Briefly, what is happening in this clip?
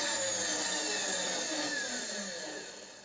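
AL-310S X-axis power feed on an HBM 45 Profi mill-drill running, its electric motor giving a steady whine.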